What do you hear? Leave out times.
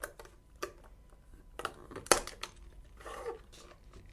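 Close-miked handling sounds at a table: scattered small clicks, taps and crinkles of food packaging.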